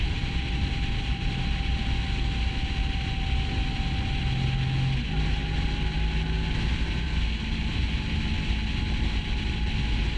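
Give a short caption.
Sport motorcycle cruising at highway speed: a steady engine drone whose pitch shifts slightly a few times, under a loud, even rush of wind noise.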